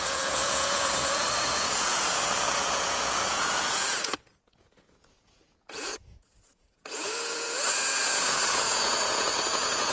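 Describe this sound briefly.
DeWalt battery-powered chainsaw with a new chain cutting through a log. The motor's whine dips and wavers as the chain bites.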